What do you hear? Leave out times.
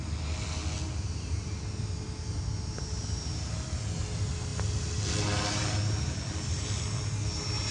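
Electric Align T-Rex 450 Pro flybar RC helicopter in flight: a steady high-pitched whine from its brushless motor, gears and rotor, held at one pitch by the governed head speed. It swells louder and fades several times as the helicopter flies nearer and farther.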